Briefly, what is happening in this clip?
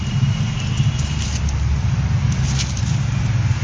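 Steady low rumble of street traffic, with a few sharp clicks scattered through it.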